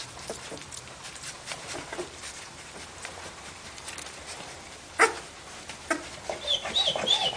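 Two-week-old puppies crawling on a blanket: faint rustling and small taps, then, from about six seconds in, a run of short, high squeaks and whimpers.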